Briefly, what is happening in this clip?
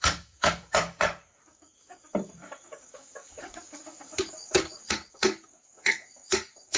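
Chopping.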